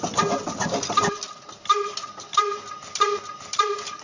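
Miniature model stationary engine running with a slow, even puffing beat, about one and a half short pitched pops a second. A busier layer of other sound underneath stops about a second in.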